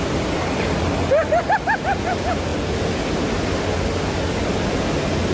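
Steady noise of a busy airport arrivals forecourt. About one and a half seconds in comes a quick run of about six short, high-pitched calls.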